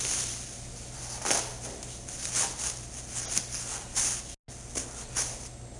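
Scattered soft scuffs and rustles of a sneaker being handled, its tongue and loose laces tugged, over a low steady hum. The sound cuts out for an instant a little after halfway.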